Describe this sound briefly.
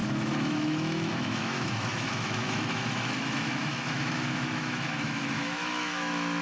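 A square-body Chevrolet pickup's engine running hard while dragging a weight-transfer pulling sled.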